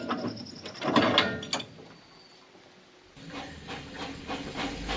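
Metal clanks of a link-and-pin coupling being set on a narrow-gauge field railway wagon, the loudest about a second in. Then a small field railway train starts rolling: a steady hiss with fast, even clatter from the wheels and a low rumble that grows louder.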